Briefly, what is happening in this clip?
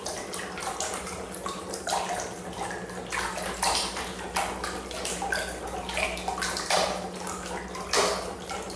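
Water splashing and churning in a plastic tub, stirred up by a homemade pulse drive.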